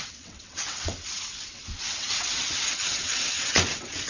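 Soft footsteps on tatami matting: a few faint, dull thuds, with light shuffling and rustling in between.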